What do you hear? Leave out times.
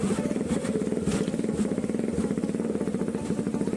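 Single-cylinder engine of a Bajaj Pulsar RS 200 motorcycle running steadily at low speed, with a few short knocks over it.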